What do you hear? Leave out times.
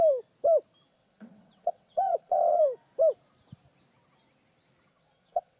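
Spotted dove cooing.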